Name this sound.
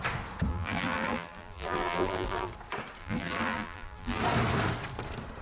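rocks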